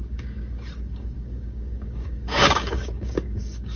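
A sliding-blade paper trimmer cutting through a photo print: one short scraping swipe about two and a half seconds in, among faint clicks and paper handling.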